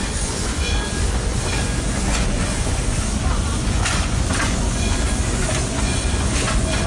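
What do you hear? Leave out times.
Model trains running on a layout, their wheels rumbling and clicking over the track.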